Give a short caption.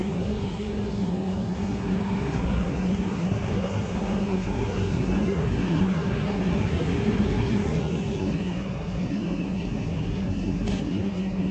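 Fire engine's pump engine running steadily with a constant hum while a hose line knocks down a burning car, with the noisy rush of the water stream and fire.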